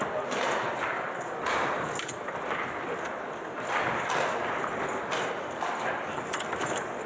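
Table football in play on a Lehmacher table: sharp knocks and clacks of the ball against the rod figures and table walls, several in quick succession near the end, over a steady murmur of spectators.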